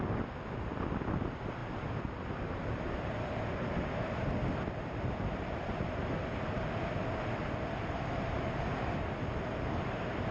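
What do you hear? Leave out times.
Wind buffeting the microphone at riding speed on a Triumph Tiger 800 XRx, with the bike's three-cylinder engine running underneath.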